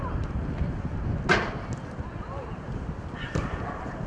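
Outdoor football-match sound: wind rumbling on the microphone and faint shouts from players. A sharp knock, the loudest sound, comes about one and a half seconds in, and a smaller one comes shortly before the end.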